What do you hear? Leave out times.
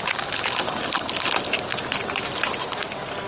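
A cat eating tuna from a dish.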